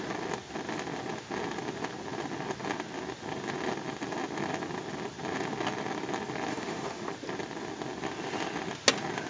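Steady noisy hiss with faint scattered ticks, and one sharp click near the end.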